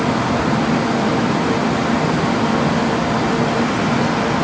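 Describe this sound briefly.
Shipboard machinery of the research vessel R/V Knorr running: a steady hum with several held tones over an even noise that does not change.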